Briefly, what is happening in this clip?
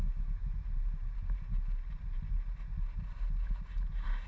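Steady low rumble of a car driving slowly, heard from inside the cabin through a dashboard-mounted camera, with a few sharp clicks and rattles.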